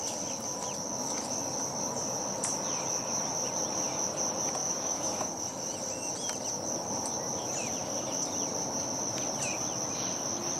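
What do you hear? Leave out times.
A continuous high-pitched insect trill over a steady low background noise.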